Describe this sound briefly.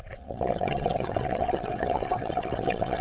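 Scuba diver breathing underwater through a regulator: a short hiss on each inhale.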